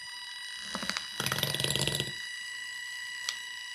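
Small battery-powered motor of a cordless mini whisk running with a steady high whine, its spiral whisk head spinning in egg whites beaten to stiff foam. A louder rattling stretch comes about one to two seconds in.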